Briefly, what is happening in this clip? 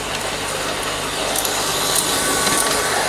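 G-scale model ore train behind a Piko BR 204 diesel locomotive rolling past on its track, the wheels clicking over the rail joints.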